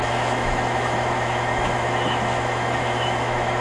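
Audichron STM-100M-T talking time-and-temperature machine running between announcements: a steady low electric hum with an even mechanical running noise from its turning drum mechanism.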